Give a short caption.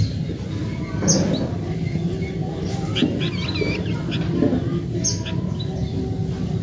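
Soft, faint chirps and short whistles from a caged pair of flamboyan (pelanduk semak, Horsfield's babbler).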